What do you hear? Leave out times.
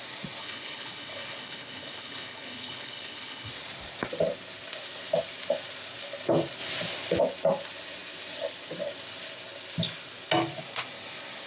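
Sliced onions sizzling steadily in butter in a frying pan as they sauté toward golden brown.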